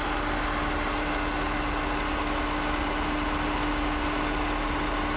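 Vehicle engine running steadily with a constant low hum, heard from inside the cabin. It cuts off abruptly near the end.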